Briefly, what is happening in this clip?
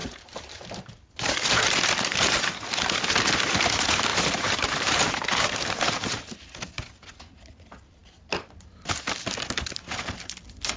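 Crumpled kraft packing paper and plastic bags rustling and crinkling as parts are lifted out of a cardboard shipping box. The rustling comes in long stretches broken by short pauses.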